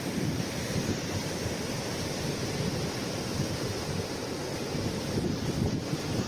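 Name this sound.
ocean waves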